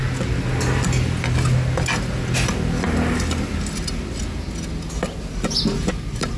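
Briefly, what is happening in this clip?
Chef's knife scraping scales off a fish on a round wooden chopping block: a run of quick scrapes and taps of the blade.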